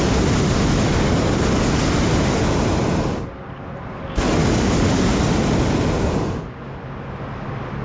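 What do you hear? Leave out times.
Hot air balloon's propane burner firing in three blasts that start abruptly.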